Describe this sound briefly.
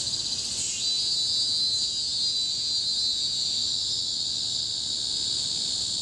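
Loud, continuous, shrill chorus of tropical cicadas.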